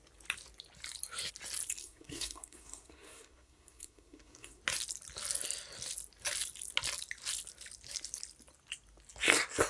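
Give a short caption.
Close-miked chewing of rice and mutton curry eaten by hand: irregular chewing and biting sounds, with several louder bursts.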